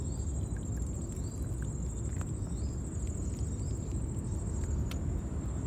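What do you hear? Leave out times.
Outdoor ambience: a steady low rumble with a continuous high-pitched insect trill over it, and a few faint short chirps.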